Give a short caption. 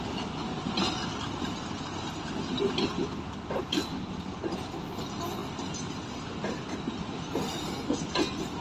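Passenger coaches of Pakistan Railways' 34 Down Business Express rolling past as the train departs. A steady rumble of steel wheels on track is broken by occasional sharp clicks and clanks.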